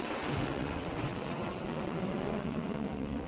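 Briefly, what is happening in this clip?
Formation of nine Canadian Snowbirds CT-114 Tutor jets passing overhead.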